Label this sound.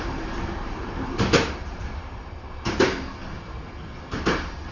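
train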